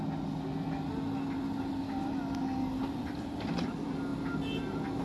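Diesel engines of a JCB 3DX backhoe loader and a tractor running steadily while the backhoe works, loading soil into the tractor's trailer.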